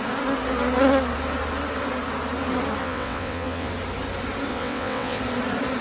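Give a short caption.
Honeybees buzzing steadily around an open hive box. Several louder swells come as bees fly close past.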